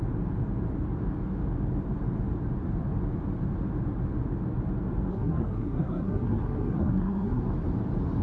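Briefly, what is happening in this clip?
Steady road and engine noise heard inside a car's cabin while cruising on a highway, a deep rumble heaviest in the low end.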